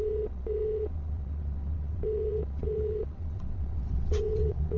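Telephone ringback tone as heard by the caller: a double beep repeated three times, about two seconds apart, the line ringing at the other end without being answered. A steady low rumble runs underneath.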